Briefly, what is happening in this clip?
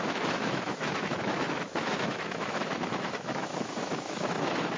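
Eurocopter EC135 police helicopter running on the ground with its rotor turning, a steady high turbine whine over the rotor noise.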